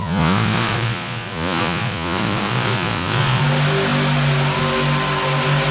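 Monster truck's supercharged V8 running loud and revving, echoing around an indoor arena.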